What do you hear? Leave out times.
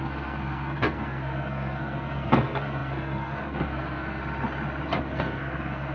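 Heavy diesel machine's engine running steadily.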